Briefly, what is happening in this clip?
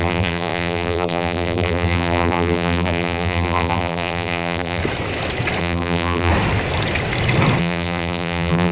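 Light rain hissing steadily.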